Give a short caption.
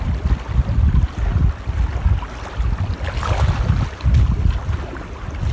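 Shallow river flowing and rippling around a rock, with wind buffeting the microphone in uneven low rumbles.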